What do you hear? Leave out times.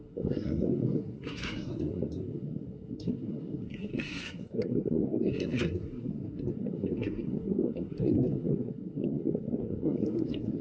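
Water sloshing and lapping against a boat's hull, with a few light knocks and clicks scattered through it.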